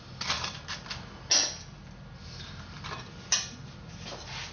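A serving utensil clinking and scraping against a bowl while a wet bean and avocado salad is spooned out over tortilla chips. There are several separate sharp clinks, the loudest about one and a half seconds in and again about three and a half seconds in.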